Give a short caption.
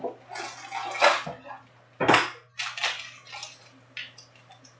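Cardboard Panini Prizm trading-card box being opened and handled, its foil-wrapped card packs rustling and crinkling as they are pulled out and set down: irregular scrapes, taps and crinkles in bursts, over a steady low hum.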